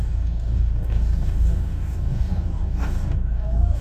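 Steady low rumble of a Toyota Fortuner heard from inside its cabin as it creeps forward in slow, jammed traffic, with faint voices from outside.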